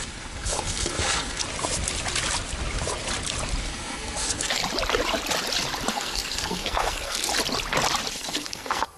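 Water sloshing and splashing as a man wades through shallow marsh water among reeds, pushing a small metal boat, with scattered knocks and splashes throughout.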